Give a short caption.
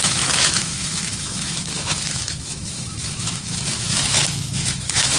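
A plastic mesh net rustling and crinkling as it is handled right against the microphone, in uneven bursts.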